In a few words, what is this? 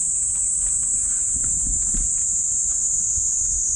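cat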